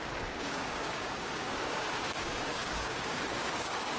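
Steady wash of sea waves with some wind, an even constant noise, with one faint click about two seconds in.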